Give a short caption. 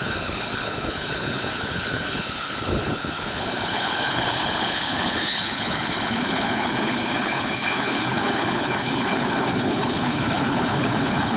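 Airplane engines running loudly as a steady roar with whining tones.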